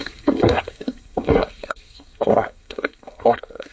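A person gulping a dark drink from a glass mug, one swallow about every second, with a breathy hiss near the end.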